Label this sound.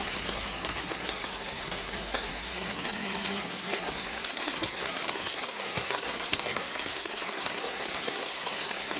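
rain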